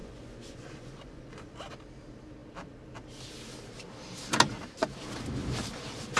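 Handling noise in a vehicle cabin: a few light clicks, then rustling and three sharp knocks in the second half, the first knock the loudest.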